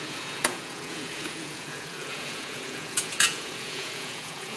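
Pot of pinakbet vegetables sizzling steadily on the stove, with a metal spoon clinking against the stainless pot once about half a second in and twice in quick succession near three seconds.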